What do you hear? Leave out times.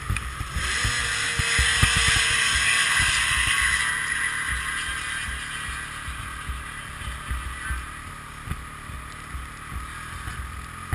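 Yamaha FX Nitro snowmobile's four-stroke three-cylinder engine running at low speed, with rumble and wind on the microphone.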